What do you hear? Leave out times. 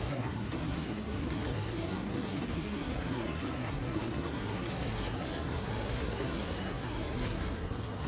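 Racing vehicle engines running loud and continuous.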